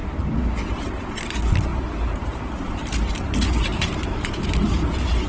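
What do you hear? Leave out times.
Light clicking and rustling from handling a strand of pearl beads on nylon thread: small irregular clicks as the beads knock together while they are threaded and the beaded strip is moved.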